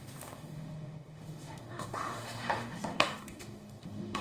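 Hot water poured into a non-stick pot of fried onion-tomato masala, then a wooden spoon stirring it, with several knocks and scrapes against the pot from about two seconds in, the loudest just after three seconds. A low steady hum runs underneath.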